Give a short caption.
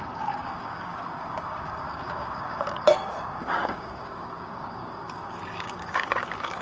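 Coffee poured from a tumbler over ice cubes in a stainless steel camping mug.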